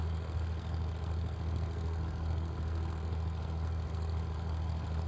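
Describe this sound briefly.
Boat engine running steadily under way, a loud constant low drone.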